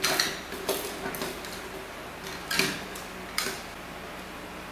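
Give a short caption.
Scattered small clicks, taps and scrapes of a small screwdriver and screws against the plastic housing of a PTZ security camera as it is taken apart by hand, with a faint steady hum underneath.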